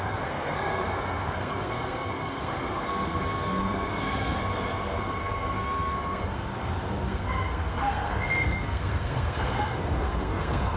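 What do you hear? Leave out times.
Düsseldorf Rheinbahn tram pulling away from a stop and gathering speed, heard from inside the front of the tram: the running rumble of the motors and wheels on the rails grows steadily louder.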